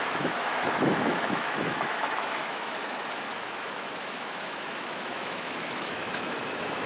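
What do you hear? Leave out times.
Urban street traffic noise, cars driving past.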